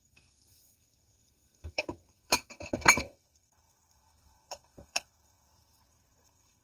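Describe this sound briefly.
Ceramic bowls, dishes and cutlery being handled and set down.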